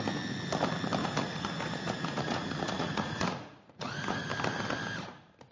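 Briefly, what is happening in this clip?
Electric food chopper running in pulses as its push-button top is held down, whizzing ground mackerel paste with ice.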